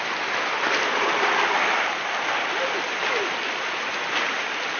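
Running water of a small stream rushing steadily through a shallow, churning stretch of white water.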